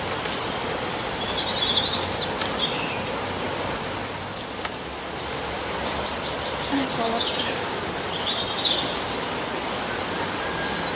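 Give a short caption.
Rural outdoor ambience: a steady high insect drone with scattered short bird chirps.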